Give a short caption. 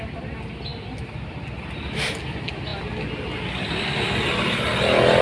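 Street traffic: cars passing on the road, several swelling up and fading away over a steady background noise.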